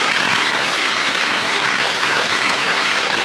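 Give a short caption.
Rain.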